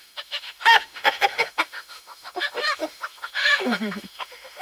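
Chickens clucking in a rapid run of short calls, with a sharp squawk about a second in and a longer, falling call just before four seconds in.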